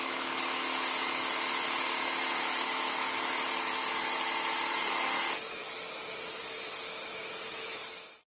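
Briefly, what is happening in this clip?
Bosch jigsaw running and cutting through a wooden board: a steady, loud buzz with a constant whine.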